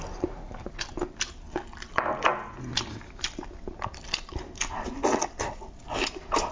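Close-up eating sounds of braised meat on the bone being pulled apart, bitten into and chewed. Many short, wet clicks and smacks follow one another throughout.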